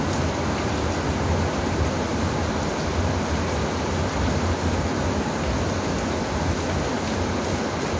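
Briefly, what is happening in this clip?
Steady rain falling, an even unbroken hiss, with a faint tick from a drop now and then.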